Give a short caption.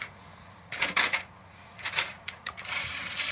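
Plastic clicks and clatter of a CD going into a desktop computer's optical drive tray and the tray closing.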